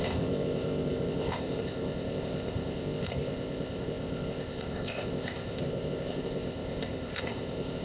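Steady low hum of room tone, with a few faint, short ticks scattered through it.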